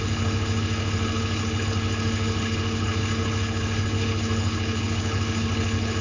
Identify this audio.
Sound effects > Other mechanisms, engines, machines
Refrigerator. technical noise
Recorded that sound by myself with Recorder H1 Essential
Ambient, Refrigerator, Room, technical